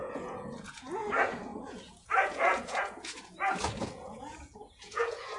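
A dog barking several times in short, irregular barks.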